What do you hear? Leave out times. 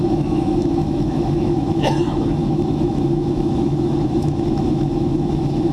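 Jet airliner cabin noise in flight.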